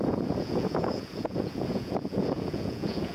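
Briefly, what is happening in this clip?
Wind buffeting the microphone in uneven gusts, with indistinct voices talking underneath.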